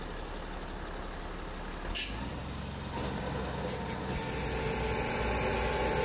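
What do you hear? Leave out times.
Drain jetting machine's engine and high-pressure pump running steadily while jetting a blocked road offlet, with the rush of water through the pipe.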